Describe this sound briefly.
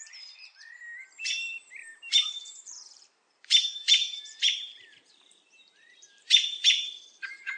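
Birds chirping and calling together: a busy chorus of short, sharp chirps and quick trills, several overlapping at once with hardly a gap.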